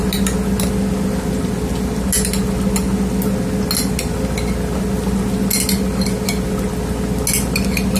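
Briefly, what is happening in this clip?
A metal spoon clinking and scraping inside a glass jar of tomato pasta sauce as it is scooped out, in short, irregular sharp taps, over a steady low machinery hum.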